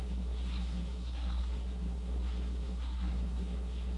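Loud, steady electrical mains hum in the recording: a constant low buzzing drone with its overtones, unchanging throughout.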